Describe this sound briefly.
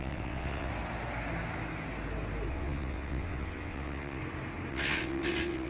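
Low, steady rumble of road traffic and running engines.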